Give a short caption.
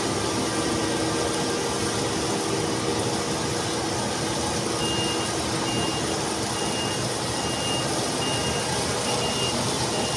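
Claas Tucano 560 combine harvester running at work, cutting and threshing, a dense steady machine rush with a low engine hum that eases off a little as it moves away.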